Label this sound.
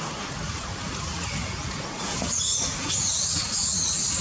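monkey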